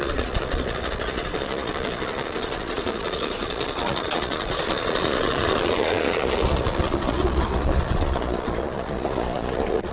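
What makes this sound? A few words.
model train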